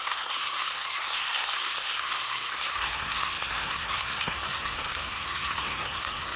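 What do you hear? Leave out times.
A few sharp clicks.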